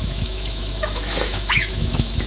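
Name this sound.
budgie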